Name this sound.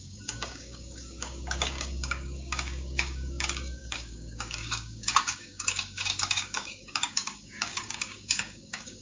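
spoon on jar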